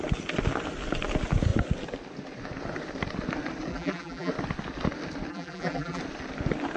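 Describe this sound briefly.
Mountain bike riding up a loose gravel track: the tyres crunch and crackle over the stones, with irregular knocks and rattles from the bike.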